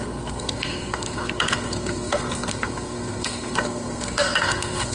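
Irregular light clicks and taps of a plastic wiring-harness connector and wires being handled among a motorcycle's wiring, over a faint steady hum.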